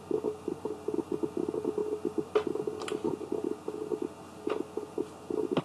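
Low, irregular crackling rumble of rapid short pulses, with four sharp clicks in the second half.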